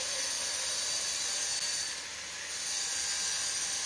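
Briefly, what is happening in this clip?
Large vertical band saw running and cutting lengthwise through a log: a steady hissing whir of the blade in the wood. The level shifts abruptly a few times.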